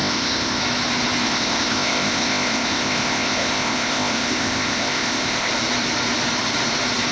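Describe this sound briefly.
Seydelmann K120 AC8 bowl cutter running empty, its bowl turning and knife shaft spinning: a steady mechanical whirr with a hum.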